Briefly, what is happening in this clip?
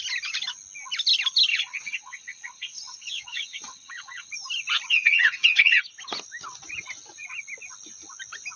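Small songbirds chirping and singing in rapid, overlapping bursts of notes throughout, over a steady high-pitched drone.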